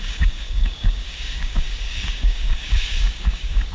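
Irregular soft low thumps and light knocks of movement and handling close to the microphone, with a faint steady high-pitched whine.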